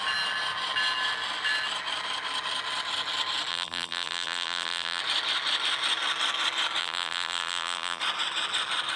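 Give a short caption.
Model freight train rolling past.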